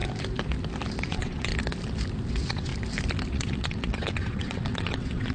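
Several cats crunching dry kibble at once: a dense, irregular stream of crisp crunches and clicks.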